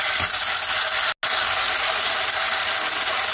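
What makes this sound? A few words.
frying pan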